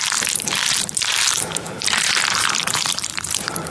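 A wooden spoon mixing a heap of canned tuna and mayonnaise in a ceramic bowl. It makes a dense run of small wet, sticky squelches and scrapes, with a short pause about halfway through.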